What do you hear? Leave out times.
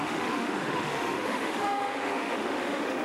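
A diesel-locomotive-hauled passenger train passing close by.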